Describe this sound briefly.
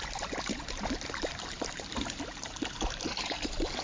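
Lake water sloshing and splashing beside a boat as a fishing rod tip is swept through it, with many small clicks and knocks.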